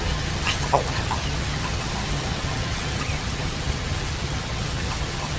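Low steady rumble of wind on the camera microphone, with a few faint short clicks and chirps about half a second in.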